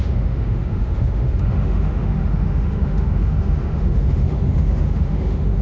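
Hino high-deck coach driving at speed, heard inside the cabin: a steady low rumble of engine and road noise.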